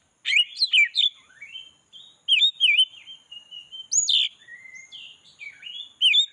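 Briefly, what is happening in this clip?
Caged black-breasted oriental magpie-robin (kacer dada hitam) singing loudly: rapid, varied phrases of whistles and chirps, broken by short pauses.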